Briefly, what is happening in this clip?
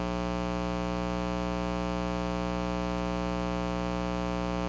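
Steady electrical mains hum with many evenly spaced overtones, picked up by the recording setup.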